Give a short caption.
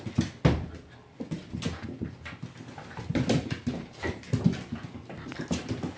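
Young puppies playing and scuffling, with irregular knocks and scrabbling and a few short whimpers.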